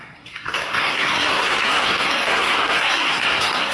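Audience applauding, starting suddenly under a second in and holding steady.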